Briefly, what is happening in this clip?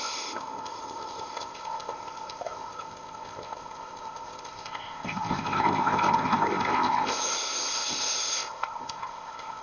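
Scuba diver breathing through a regulator, heard underwater.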